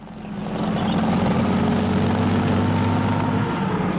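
A heavy engine running steadily with a fast, even pulse, fading in over the first second.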